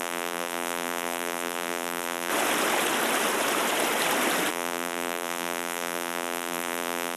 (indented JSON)
{
  "title": "Utena, Lithuania, at small dam",
  "date": "2021-12-06 16:50:00",
  "description": "Little river flowing through the park. Small natural dam. -10 degrees of Celsius - first colder day in this year. I just stand here and listen...Sennheiser Ambeo headset.",
  "latitude": "55.51",
  "longitude": "25.59",
  "altitude": "105",
  "timezone": "Europe/Vilnius"
}